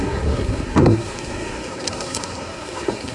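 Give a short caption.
Wind and water noise aboard an open boat running through choppy seas.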